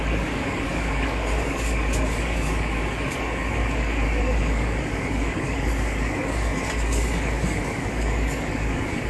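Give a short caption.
Steady machine hum and rumble in the background, with a few light crackles of thin butter paper as the sheets are spread out by hand.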